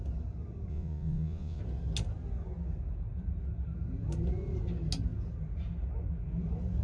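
Converted cabin cruiser motoring slowly on its 72-volt Lynch DC electric motor: a low steady rumble of the drive and the water, with three sharp clicks partway through.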